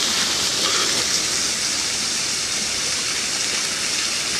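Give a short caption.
Steady outdoor background hiss.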